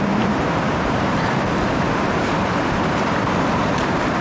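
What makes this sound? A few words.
river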